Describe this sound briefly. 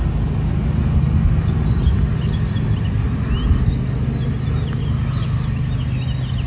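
Birds chirping over a steady low rumble.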